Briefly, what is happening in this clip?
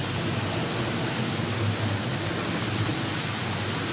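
Model train running on layout track: a steady rolling rumble and rattle.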